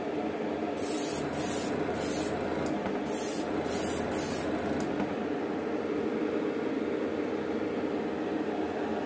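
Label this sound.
airbrush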